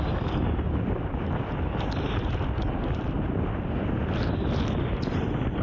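Strong wind buffeting a board-mounted action camera's microphone as a windsurfer planes across choppy water, a steady heavy rumble throughout. Short hiss-like splashes of spray and chop against the board come through now and then.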